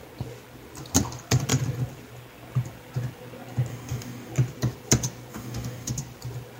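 Laptop keyboard being typed on: light, irregular key clicks, a few a second.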